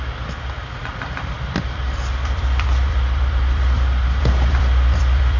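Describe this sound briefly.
Steady low background hum with a few faint sharp clicks.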